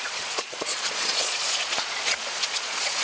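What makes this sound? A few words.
pouring liquid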